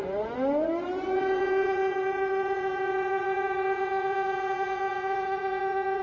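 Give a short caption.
Air raid siren sounding a steady wail.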